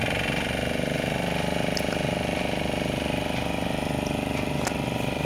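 A fishing boat's engine running steadily at a distance: a faint, even hum with a fast regular pulse.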